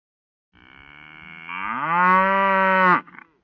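A single cow moo: one long call that rises in pitch, then holds steady and stops sharply, lasting a little over two seconds.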